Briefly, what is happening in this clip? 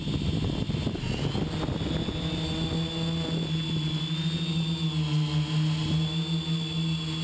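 Hexacopter's electric motors and propellers buzzing steadily, heard up close from the aircraft itself, with a high whine that wavers up and down in pitch.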